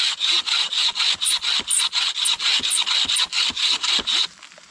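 Hand saw cutting through dead softwood with quick, even back-and-forth strokes, about four to five a second, stopping near the end.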